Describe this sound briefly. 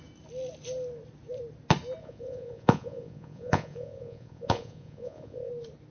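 A ball bouncing on pavement.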